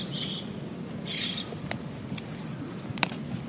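A bird calls twice, short and high, in the first half; near the end come a few sharp clicks as a thin asparagus spear is snapped off by hand.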